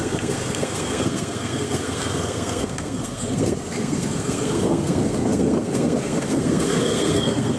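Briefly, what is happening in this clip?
Scooter on the move.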